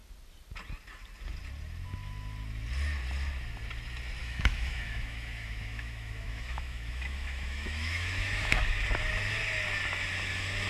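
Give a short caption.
Jeep Wrangler driving slowly off-road on new mud-terrain tyres.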